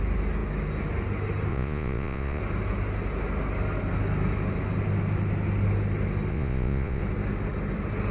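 A large engine running steadily at idle, a constant low drone with no change in speed.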